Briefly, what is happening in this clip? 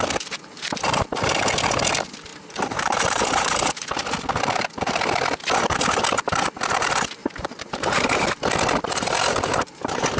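A hand tool working the edge of an ash board in quick repeated strokes, a rasping scrape of steel cutting wood.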